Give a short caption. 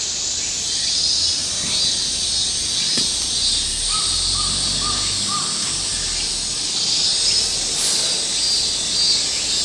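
Outdoor calls of wild animals.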